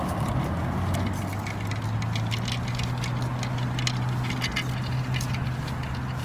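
A steady low motor hum, with scattered light clicks and rattles over it.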